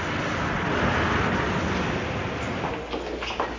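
A car driving slowly, heard from inside, with a steady hiss of tyres and engine that dies away about two and a half seconds in, followed by a few light taps near the end.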